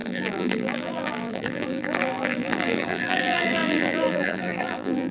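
Indistinct chatter of several voices talking over one another, with a few sharp clicks.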